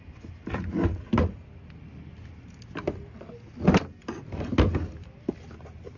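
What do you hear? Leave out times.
Cardboard chainsaw box being slit open with a pocket knife and slid off the saw and its bar, with irregular scraping and handling knocks against a plastic truck bed liner.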